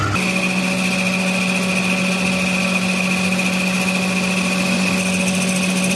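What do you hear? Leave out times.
Wood lathe running, a steady motor hum with a high whine.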